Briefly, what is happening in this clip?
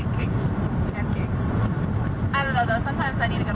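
Steady road and engine rumble inside the cabin of a moving car, with voices talking over it at intervals.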